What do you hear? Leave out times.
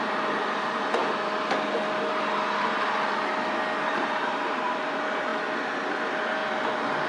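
Proscenic M7 Pro robot vacuum running steadily in its regular suction mode, a constant whirring motor and fan noise with a steady hum.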